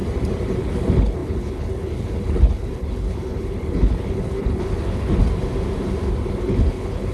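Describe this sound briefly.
Car driving on the road: a steady low rumble of engine and tyres, broken by frequent irregular thumps as the wheels go over bumps in the road.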